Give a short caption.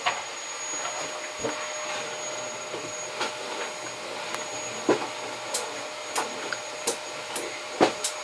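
Dell Precision T5500 workstation's cooling fans blowing with a steady rushing hiss under a full CPU benchmark load.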